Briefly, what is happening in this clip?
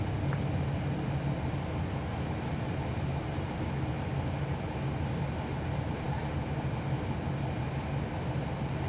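Cummins ISL9 diesel engine of a 2011 NABI 40-SFW transit bus, heard from on board, running steadily as the bus drives along.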